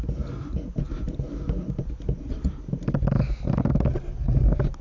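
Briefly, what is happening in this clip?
Road-works machinery running.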